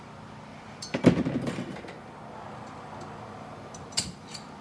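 Screwdriver prying at a steel 4L60E 3-4 clutch drum to pop out its snap ring and get at the clutch pack. There is a loud metallic clank with ringing about half a second in, then two light metal clinks near the end.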